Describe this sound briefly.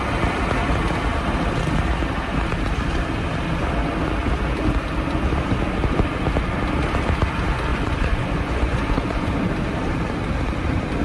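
Mercedes-Benz 1417 truck's freshly overhauled diesel engine running steadily under way in fifth gear, heard from inside the cab together with road noise.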